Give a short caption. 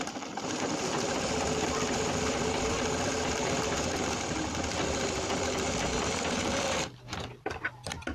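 Black domestic sewing machine stitching a steady run along a fabric-covered buckram strip, sewing in piping.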